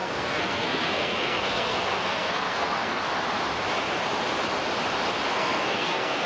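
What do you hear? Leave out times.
Sea surf washing against a rocky shore.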